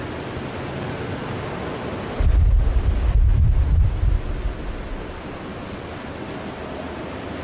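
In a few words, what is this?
microphone noise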